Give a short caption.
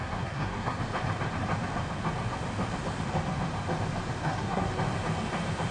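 Steam locomotive running and drawing nearer, its noise growing steadily louder.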